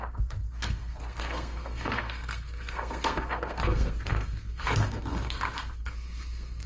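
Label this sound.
paper and plastic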